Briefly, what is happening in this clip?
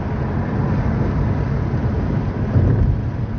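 Steady road and engine noise inside a moving car's cabin.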